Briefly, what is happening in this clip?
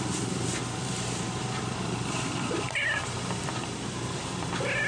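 A cat giving two short, faint mews.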